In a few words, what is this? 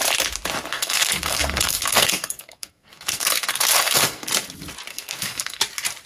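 foil packet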